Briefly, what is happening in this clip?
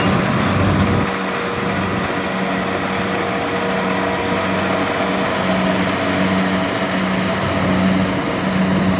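Kubota DC70 rice combine harvester running steadily under load as it cuts and threshes rice: a steady diesel engine hum together with the mechanical noise of its cutting and threshing gear.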